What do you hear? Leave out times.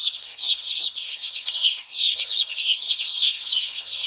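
A brooder full of two-day-old chicks, about eighty of them, peeping constantly: many high-pitched chirps overlapping in a dense, unbroken chorus.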